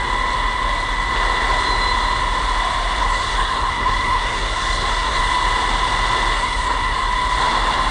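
Fire hose jet spraying water, a steady hiss with a steady high whine under it.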